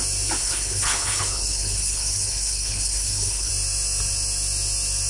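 Steady electrical mains hum with a faint hiss, and a few soft taps in the first second and a half.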